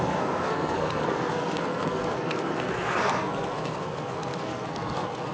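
Steady road and engine noise inside a moving car in the rain, with faint ticks of raindrops on the windshield and a brief swell about two and a half seconds in.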